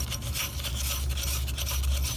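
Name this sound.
turbocharger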